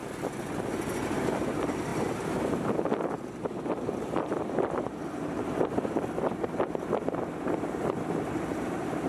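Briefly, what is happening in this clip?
Small wooden boat running on calm sea: a steady engine rumble under a rushing, fluttering noise of wind buffeting the microphone.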